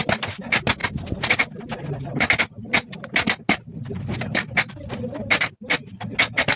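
Pneumatic nail gun firing again and again, driving nails into wooden bed slats: many sharp shots in irregular succession, often in quick pairs.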